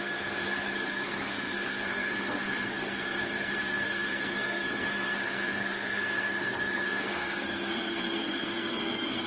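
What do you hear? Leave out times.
Electric drum grater's motor running with a steady high whine as white cabbage is pressed down into the spinning drum and shredded. The whine shifts a little in pitch now and then as the load changes.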